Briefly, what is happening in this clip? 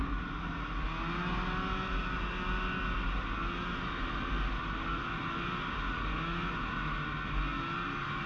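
Snowmobile engine heard from on board, its pitch rising and falling again and again as the throttle is worked.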